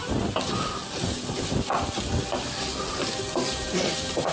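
Wooden spoon stirring arborio rice and diced onion in a hot Silit frying pan, the rice sizzling lightly while it is toasted and coated for risotto. The spoon scrapes and knocks against the pan every half second to a second.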